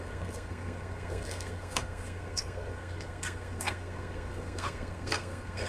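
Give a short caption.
Scattered short crinkles and crunches from a bag of Cheetos Crunchy being handled and the snack eaten, over a steady low electrical hum.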